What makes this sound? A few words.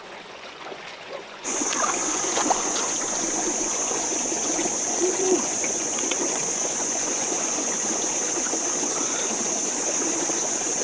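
stream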